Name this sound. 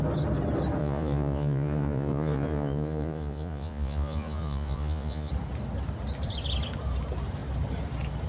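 insects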